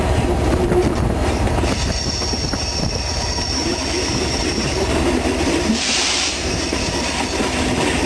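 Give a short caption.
Class 67 diesel locomotive's EMD two-stroke V12 engine working under power, heard from right beside the locomotive as the train runs, with wheels clicking over rail joints.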